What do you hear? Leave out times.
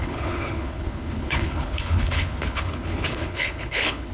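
Soft pastel stick stroked and rubbed across textured watercolour paper: faint scratchy strokes.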